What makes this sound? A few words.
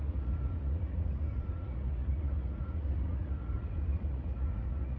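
backup alarm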